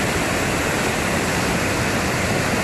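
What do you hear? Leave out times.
Rushing water of a stream swollen by typhoon rain, a loud, steady roar of flowing water. Its level and tone shift abruptly several times.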